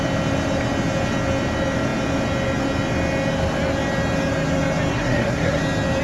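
Steady machinery hum of a heavy fuel oil purifier, a centrifugal separator, running normally in a ship's engine room, with several steady tones in it.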